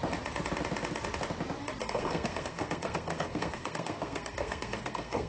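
Nerf Rival Perses fully automatic blaster firing foam Rival balls in an unbroken rapid stream, about ten shots a second, over the steady hum of its motors, emptying its magazine.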